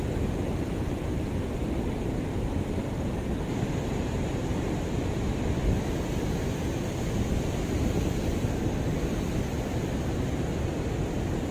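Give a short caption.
Water rushing steadily through a river weir, a constant even noise with no breaks.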